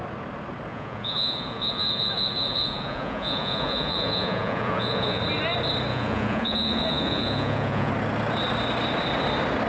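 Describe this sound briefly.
Street traffic noise with vehicles passing on the road.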